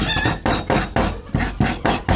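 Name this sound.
wire brush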